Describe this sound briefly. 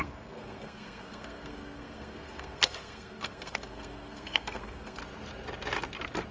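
Hand work on metal parts under the hood.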